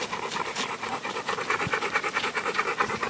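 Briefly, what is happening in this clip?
Large dogs panting faintly.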